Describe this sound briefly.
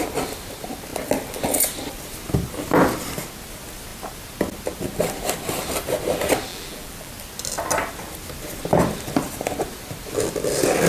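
A knife slicing through packing tape on a cardboard box, with scraping and rubbing of the cardboard as the box is handled and its flaps opened. Irregular short scrapes and knocks.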